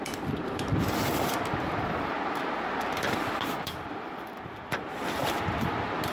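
Handling noise as a handheld camera is moved about, with scattered light clicks and rustles over a steady background hiss.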